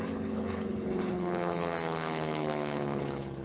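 North American SNJ-6 Texan's Pratt & Whitney R-1340 nine-cylinder radial engine and propeller at aerobatic power, passing overhead. Its pitch drops as it goes by, and it is loudest about halfway through.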